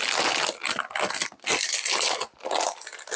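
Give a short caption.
Plastic cookie packaging crinkling and tearing as it is opened by hand, in irregular bursts, loud in the microphone.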